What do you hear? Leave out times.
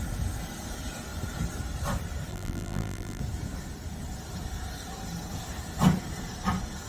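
Ivatt Class 2MT 2-6-2 tank steam locomotive pulling away, its exhaust beating and steam hissing over a low rumble, with a few short knocks.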